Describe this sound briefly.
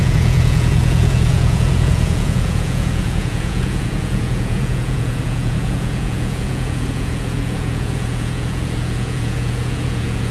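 A 2004 Dodge Ram 1500's 5.7-litre Hemi V8 idles steadily out of the exhaust tip.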